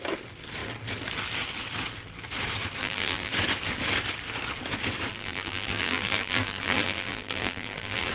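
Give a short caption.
Cooking sounds at a frying pan.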